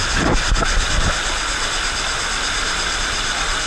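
Steady hiss of a rocky creek running over small cascades, with a few knocks and splashes in the first second as the waterproof camera comes up out of the water.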